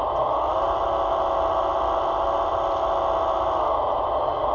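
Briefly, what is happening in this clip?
A model tractor's electric hydraulic pump whining steadily while the crane is worked.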